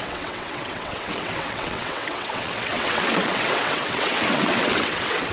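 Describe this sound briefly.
Creek water rushing through a shallow riffle and splashing against a kayak's hull, a loud, steady wash that swells and eases.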